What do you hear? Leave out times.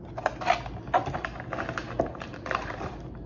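Clicks, taps and rustling from handling a paper box of hojicha tea and a ceramic cup on a kitchen counter.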